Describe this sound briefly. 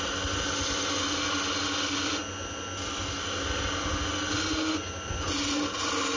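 Wood lathe running with a handheld turning tool cutting into a spinning ebony spindle.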